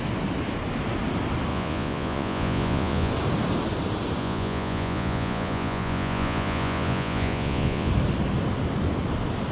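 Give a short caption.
Ocean surf breaking and washing up a sandy beach, a steady rushing noise with wind rumbling on the microphone.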